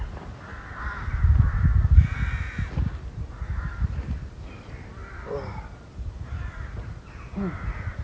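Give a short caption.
A bird calling again and again with harsh, crow-like caws.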